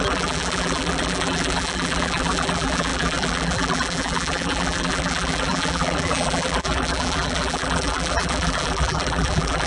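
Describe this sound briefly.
SAME Mercury 85 tractor's diesel engine running steadily at a distance while it drags a 20-foot steel shipping container over the ground.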